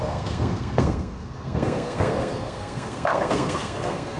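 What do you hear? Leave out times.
Bowling ball rolling down a wooden lane with a steady low rumble.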